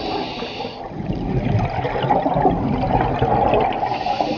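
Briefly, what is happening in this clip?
Scuba regulator breathing heard underwater.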